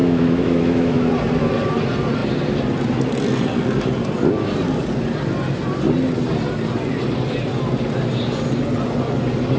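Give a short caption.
A car engine idling steadily with an even low hum, with people talking over it.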